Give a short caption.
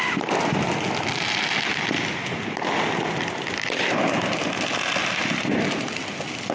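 Fireworks and firecrackers going off all around without a break: a steady mass of bangs, pops and crackle.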